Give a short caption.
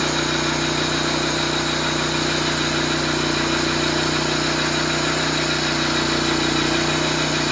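Engine of a Vallee Green Monster Wide portable band sawmill running steadily under load while its band blade cuts through a 48-inch maple log, with a constant hiss of sawing over the engine's drone.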